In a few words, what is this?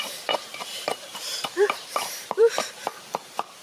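chopping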